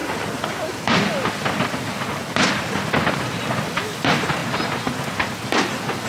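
Aerial fireworks shells bursting: four loud booms about a second and a half apart, with smaller pops between them.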